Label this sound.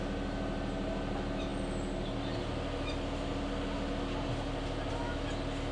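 birds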